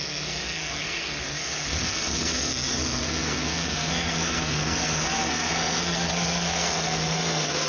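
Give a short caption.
Pro field class pulling tractor's engine at full throttle under the load of a pull, holding a steady pitch and growing louder.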